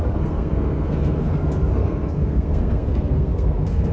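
Steady low rumble of a passenger ferry's engines and hull vibration heard from inside the vessel's small washroom, with light clicks and rattles now and then.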